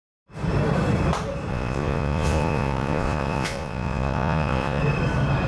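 Brightline passenger train, led by a Siemens Charger diesel-electric locomotive, passing close by at speed: a steady loud rumble of engine and wheels on the rails with a thin high-pitched ring over it and a few sharp clicks. The sound starts abruptly a little under half a second in.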